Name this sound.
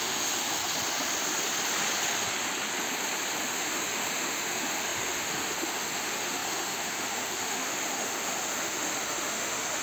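stream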